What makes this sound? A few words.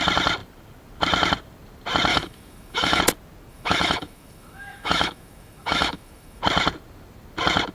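breathing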